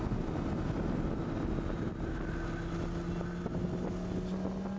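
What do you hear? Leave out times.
Lamborghini Gallardo Superleggera's V10 engine heard from inside the cabin under hard acceleration on track: the engine note climbs steadily through each gear and drops back abruptly at the gear changes, several times over.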